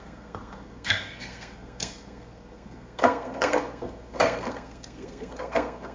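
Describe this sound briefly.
Irregular clinks, knocks and scrapes of a metal spoon against tin cans and a metal strainer as canned corn is spooned out and drained.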